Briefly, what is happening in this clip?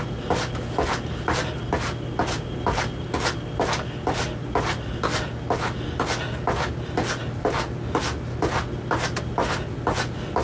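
Feet landing on the floor while marching on the spot.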